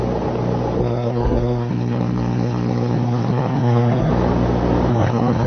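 A light single-engine propeller airplane's engine running steadily. It comes in abruptly about one and a half seconds in, after a low hum and hiss.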